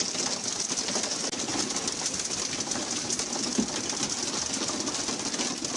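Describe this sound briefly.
Steady hiss of water spray and churning sea along a tuna fishing boat's hull, with a few faint knocks as fish are swung aboard and land on deck.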